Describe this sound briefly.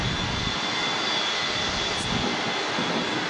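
ATR 42 turboprop airliner running along the runway, a steady rushing engine noise.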